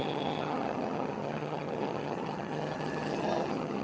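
Steady street noise of traffic with the indistinct voices of a crowd mixed in.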